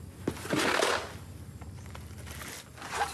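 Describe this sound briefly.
Hand work on a fitted part, prying and handling it to get it out: a scattering of sharp knocks and clicks.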